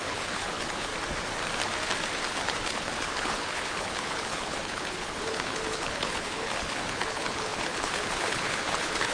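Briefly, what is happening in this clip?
Steady rain falling, with many single drops tapping close by.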